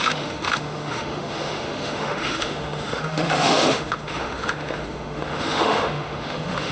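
Scraping and crunching on snow-covered ice: a few separate strokes, the loudest about three and a half and five and a half seconds in.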